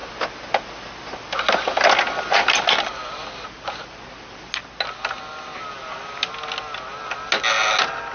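Magnavox VCR's cassette mechanism: a tape is pushed in and the carriage draws it down with a clatter of clicks and clunks about one and a half seconds in. From about four and a half seconds in, the loading motor whirs with a wavering whine and small gear clicks as it threads the tape, with another burst of clunks near the end. The uploader says the heads do not start spinning.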